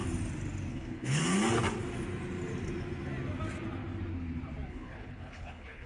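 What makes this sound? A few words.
car engine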